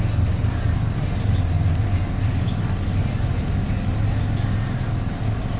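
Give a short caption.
Airford 12-volt portable piston tire air compressor running steadily with a low mechanical hum while it inflates a car tire.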